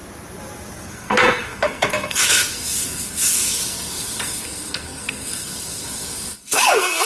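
A sharp metal clank about a second in, then a pneumatic cutting tool running with a hiss as it cuts a rusted propeller-hub bolt shorter. Near the end its whine rises and falls in pitch.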